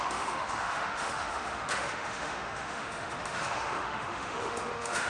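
Indoor pickleball hall ambience: steady background noise under a few sharp pops of paddles striking a plastic pickleball, one about one and a half seconds in and another near the end.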